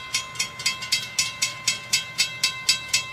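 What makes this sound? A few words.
crossing bell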